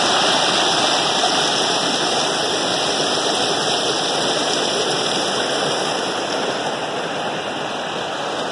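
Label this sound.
stream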